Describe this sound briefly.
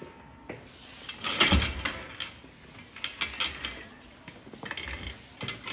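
Small metal pedicure tool scraping and clicking along the edge of a toenail in irregular short strokes.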